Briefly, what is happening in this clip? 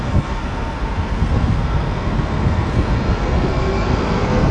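NS SGMm Sprinter electric multiple unit running past the platform: rumble of wheels on the rails with a whine that glides in pitch.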